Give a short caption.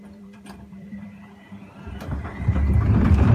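Front-loading washing machine running with a half load: a steady motor hum with small clicks as the clothes tumble in the drum.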